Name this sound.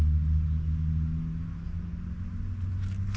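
vehicle engine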